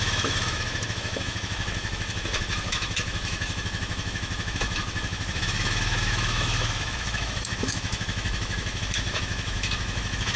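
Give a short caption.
Small lifeguard utility vehicle's engine running steadily, with scattered clicks and rattles.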